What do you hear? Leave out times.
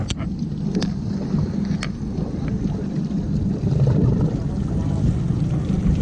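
A boat's engine running with a steady low rumble.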